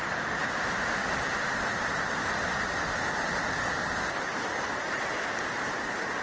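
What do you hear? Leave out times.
Steady, loud rush of whitewater rapids, heard from a kayak running through them.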